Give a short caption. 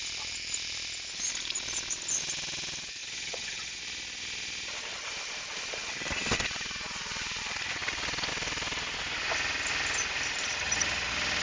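Steady high-pitched hiss with scattered sharp clicks.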